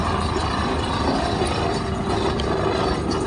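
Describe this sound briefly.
Slow train movement during shunting on the Alishan Forest Railway: a diesel locomotive's engine runs with a steady low hum.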